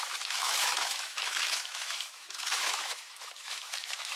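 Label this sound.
paper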